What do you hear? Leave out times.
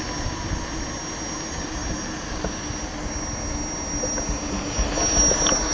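Gotway MCM4 electric unicycle's hub motor whining steadily while riding.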